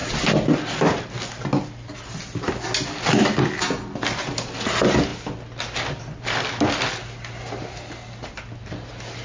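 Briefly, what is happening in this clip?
Cardboard shipping box being opened by hand: taped flaps pulled apart and crumpled kraft packing paper handled, in a run of irregular rips, scrapes and knocks.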